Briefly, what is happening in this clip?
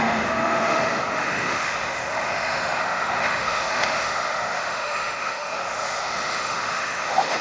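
Engines of a Yamaha snowmobile and a small youth ATV running, their pitch rising and falling again and again as they are throttled, fading as the machines pull away.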